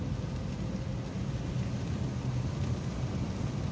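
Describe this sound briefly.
Steady noise of a car driving through heavy rain, heard from inside the cabin: rain on the car and tyres on the flooded road, with a low rumble underneath.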